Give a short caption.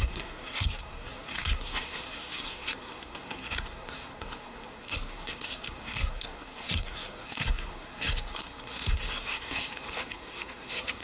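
Flexcut Whittlin' Jack folding knife slicing small chips off a wooden bee blank.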